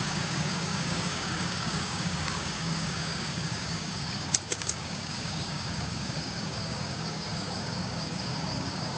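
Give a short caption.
Steady outdoor ambience: a low rumble under a steady high insect drone.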